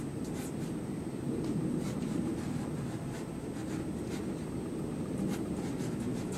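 Soft pastel stick scratching on paper in short, irregular strokes over a steady low background hum.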